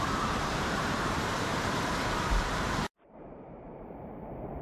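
Indoor water park ambience: a loud, steady wash of running and splashing water and hall noise echoing under a high roof, with a short low thump near the middle. It cuts off abruptly about three seconds in, and a much quieter, duller room tone takes over and slowly grows louder.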